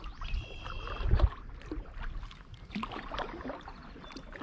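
Kayak paddle strokes: the blades dipping into calm water, with drips and small splashes coming off the paddle. A low knock comes about a second in, and a short high steady tone sounds about half a second in.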